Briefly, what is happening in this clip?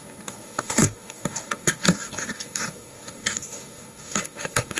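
Laminated card pages handled and threaded onto metal book rings: scattered small clicks, taps and scrapes, with several sharper clicks.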